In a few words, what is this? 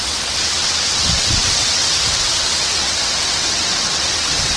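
ambient noise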